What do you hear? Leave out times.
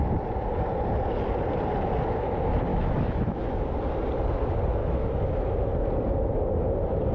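Wind rushing over the microphone at high downhill speed over a steady rolling rumble from longboard urethane wheels on rough asphalt.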